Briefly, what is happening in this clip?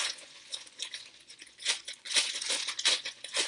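Clear plastic packaging bag crinkling and crackling in irregular bursts as it is handled and pulled open.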